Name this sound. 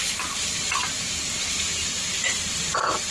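frying onions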